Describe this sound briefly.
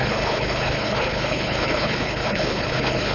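Regon R1 firewood processor running steadily with a constant machine drone.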